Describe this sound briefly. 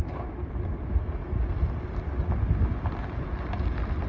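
Tyres of a small electric mini pickup crunching over gravel as it drives up and past.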